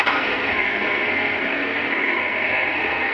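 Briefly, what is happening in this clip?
Hydraulic breaker on a wheeled excavator hammering into an asphalt road, breaking up the surface in runs of rapid blows. There are three long runs.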